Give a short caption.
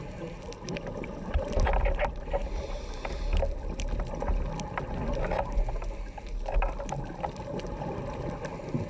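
Muffled underwater noise of a scuba dive recorded through a camera housing.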